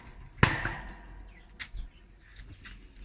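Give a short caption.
Caged canary giving short, scattered chirps.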